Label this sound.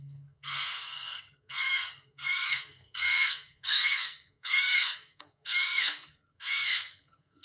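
hill myna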